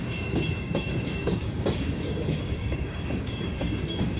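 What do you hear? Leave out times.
Freight train of tank cars rolling past: a steady low rolling noise with wheels clicking over the rail joints.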